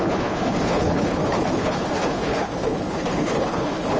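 Tornadic wind and driving rain battering a storm-chasing vehicle, heard from inside as a continuous loud rush like a passing train, with many small impacts of rain and debris striking the body and glass.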